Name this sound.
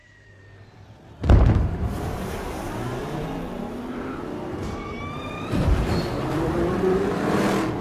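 race cars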